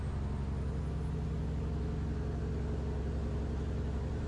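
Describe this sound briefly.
Kenworth W900 semi truck's diesel engine running steadily on the highway.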